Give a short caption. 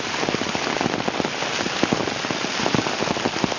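Hail and heavy rain pelting down in a dense, steady clatter of countless small hailstone impacts on pavement and parked cars.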